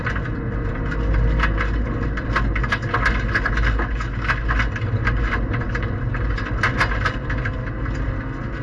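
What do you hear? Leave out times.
Inside a Toyota Aygo 1.0 rally car on a gravel stage: the three-cylinder engine runs steadily under a constant clatter of gravel and stones striking and rattling against the car's underside.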